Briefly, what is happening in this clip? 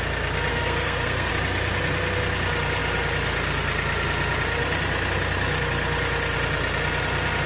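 Kioti tractor's diesel engine running steadily, driving the loader hydraulics as the quick-attach plate is worked into a grapple. A whine rides over the engine and shifts in pitch now and then.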